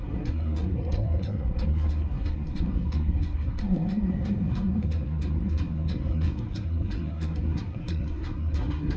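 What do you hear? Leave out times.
Siemens Combino tram heard from the cab, with a steady electrical hum.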